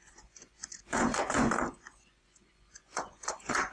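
3D-printed plastic parts of a model plane, the nose landing-gear strut and the fuselage, handled and pushed together in a tight fit. A rubbing handling noise of under a second comes about a second in, then a quick series of sharp plastic clicks and knocks a little after three seconds.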